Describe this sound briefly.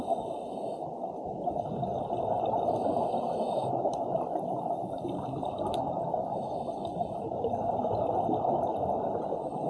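Underwater sound through a camera's microphone.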